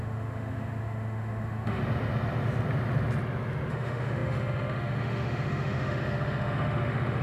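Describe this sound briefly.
Union Pacific diesel-electric locomotives running as they approach, a steady low engine drone.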